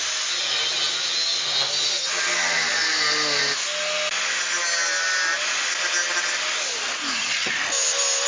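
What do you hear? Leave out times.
Angle grinder with a cutting disc cutting through a steel strip clamped in a vise, its whine wavering under load.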